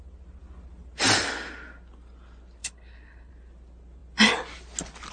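A person sighing out about half a second in, then a single small click, then another breath a little past the middle followed by a run of small clicks and rustles, over a faint low hum.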